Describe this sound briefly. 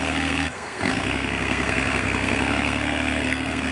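Heavy diesel engine running steadily, its pitch stepping up and down a few times.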